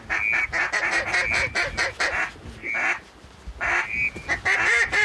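Duck calls blown by hunters: rapid runs of quacks and chuckling strokes, broken by a short pause about two and a half seconds in.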